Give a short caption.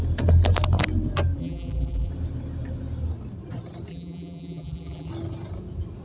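City bus heard from on board while driving.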